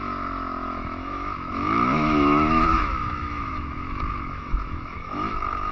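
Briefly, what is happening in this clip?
Enduro dirt bike engine heard from on board, revving up and dropping back again and again as the rider works the throttle along a woodland trail, with occasional low thumps.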